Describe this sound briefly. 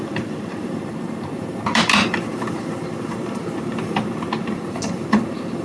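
Sharp clicks and taps of a Phillips screwdriver working the screws of a laptop's plastic bottom case.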